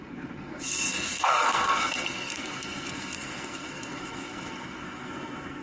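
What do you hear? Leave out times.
Red-hot Nitro-V stainless steel bar plunged into water for a quench at its non-magnetic point.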